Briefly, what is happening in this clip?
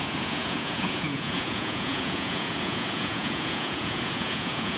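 Steady rush of river water tumbling over boulders into a rocky pool.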